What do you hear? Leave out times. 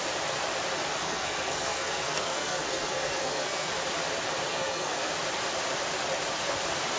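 Steady road and rain noise from a moving car.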